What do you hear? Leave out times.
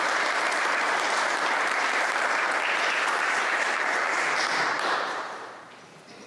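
Small audience applauding.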